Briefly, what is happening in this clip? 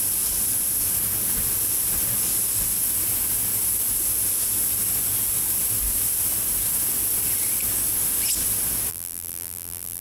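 Harbor Freight double-action suction-feed airbrush hissing steadily as it sprays paint.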